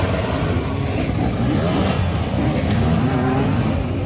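Dirt bike engines revving, their pitch rising and falling continually.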